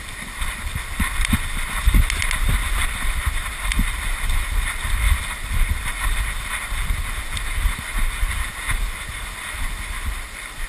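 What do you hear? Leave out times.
Wind buffeting the microphone: an uneven low rumble that swells and fades, with a few sharp clicks.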